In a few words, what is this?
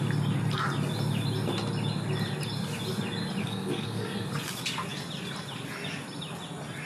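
dough mixing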